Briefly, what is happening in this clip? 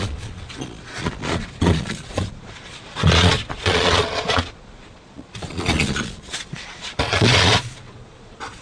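Firebricks being lifted out of a maple evaporator's firebox and handled one after another.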